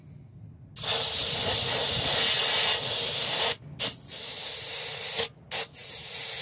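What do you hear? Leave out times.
Air hissing out of a truck tire valve through a dial tire-pressure gauge as air is let off the tire.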